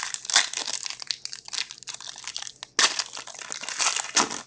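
Foil wrapper of a hockey card pack being crinkled and torn open by hand, in two spells with a short pause about three seconds in.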